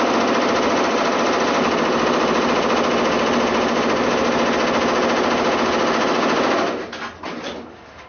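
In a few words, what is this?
embroidery machine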